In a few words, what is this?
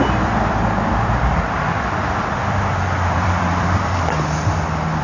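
engine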